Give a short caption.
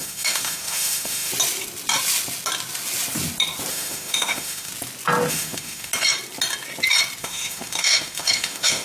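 Leftover rice tipped onto a hot, oiled tawa griddle and spread with a spoon: sizzling.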